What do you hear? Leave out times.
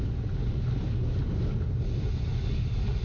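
Wind buffeting the microphone over the rumble of gravel-bike tyres riding a dirt and gravel road, steady and loud.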